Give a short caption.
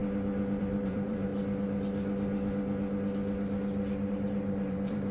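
Steady electric motor hum, like a running household appliance, holding one even pitch with several overtones.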